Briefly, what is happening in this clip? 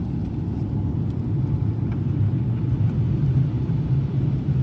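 Steady low roar of a jet airliner in flight, heard from inside the passenger cabin: engine and airflow noise.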